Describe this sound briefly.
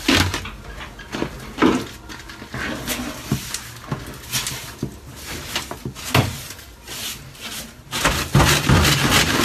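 Small hand broom sweeping dryer lint across a tile floor and into a dustpan, in scattered strokes with knocks of the pan.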